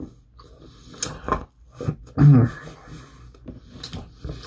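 Close-miked mouth sounds of a person eating pizza: a few sharp wet clicks and smacks, and about halfway through a short loud vocal sound that bends in pitch.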